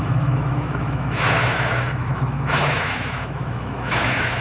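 A woman sounding the voiceless /f/ of the letter F three times: short breathy hisses of air pushed between her upper teeth and lower lip, each about half a second long and a little over a second apart.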